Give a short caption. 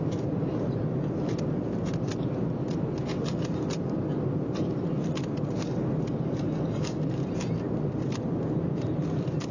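Steady drone of an airliner cabin in flight, over the rapid, irregular clicking of a Rubik's Cube being turned fast in a speedsolve.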